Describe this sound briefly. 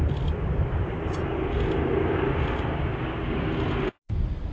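Two Avro Lancaster bombers passing overhead, their four-engined Merlin V12 drone steady.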